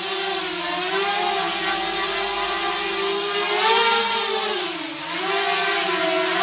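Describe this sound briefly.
Racing mini quadcopter's four Emax 2204 2300 kV brushless motors and propellers whining, the pitch rising and falling over and over with the throttle.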